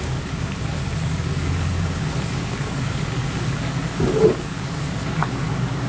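Sauce of sake, mirin, soy sauce and gochujang bubbling and sizzling steadily in a frying pan around chicken thighs as it reduces to a sticky glaze. A short knock about four seconds in.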